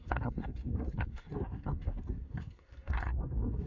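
Wind buffeting a phone microphone in a loud, uneven rumble, with footsteps crunching on gritty sand and rock as people climb a slope.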